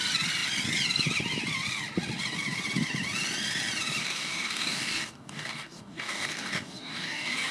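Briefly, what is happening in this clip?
Traxxas Summit electric RC rock crawler's motor and geartrain whining under throttle in low gear, the pitch wandering up and down as it crawls over rocks, stopping and starting several times as the throttle is let off and reapplied.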